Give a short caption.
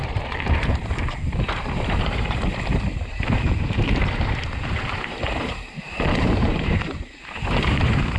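Mountain bike descending rocky, gravelly singletrack.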